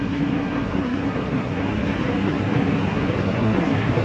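Steady rush of surf washing up the shore, mixed with low wind rumble on the microphone.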